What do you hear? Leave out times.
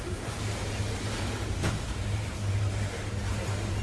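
Coal cars of a freight train rolling past close by, a steady rumble and hiss of steel wheels on the rails.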